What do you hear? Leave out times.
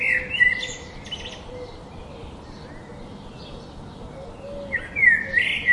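Birdsong.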